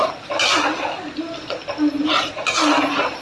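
A metal ladle stirring sambar in a metal pot, scraping and clinking against the pot's sides several times.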